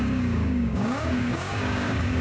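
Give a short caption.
BMW E39 M5's V8 revved repeatedly through its quad-tip exhaust in three long bursts of quick blips with short pauses between.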